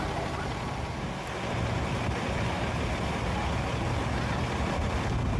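Low rumble of vehicle engines and road traffic, with no single clear tone, growing louder near the end.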